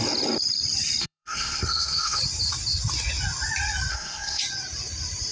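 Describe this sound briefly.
Crickets and other insects chirring steadily, an evenly pulsed trill over a high steady hiss.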